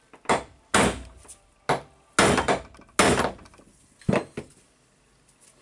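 A hand hammer striking a steel punch to drive a pressed-in part out of a demolition hammer's gear housing: about six sharp, unevenly spaced blows over some four seconds. The part is not giving easily.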